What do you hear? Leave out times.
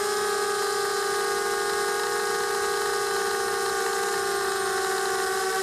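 Quadcopter's electric motors and propellers whining steadily in flight, heard from the camera on board.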